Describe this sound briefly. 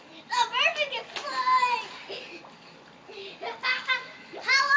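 Young children's high-pitched voices calling out while they play in a backyard pool, in several short bursts with brief pauses between them.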